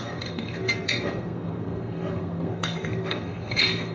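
A few light clinks and taps of utensils and dishes being handled, scattered through the few seconds, the loudest near the end.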